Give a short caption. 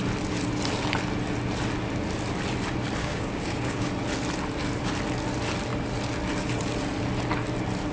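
Steady low machine hum.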